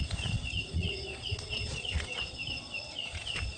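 'Ciang ciang' night call of an insect the uploader identifies as the leaf insect Phyllium pulchrifolium (belalang daun): a steady train of short, high chirps, about four a second. Occasional low thumps underneath.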